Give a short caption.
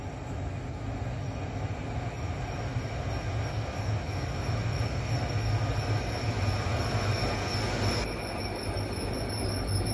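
Locomotive-hauled passenger train rolling through the station on steel wheels.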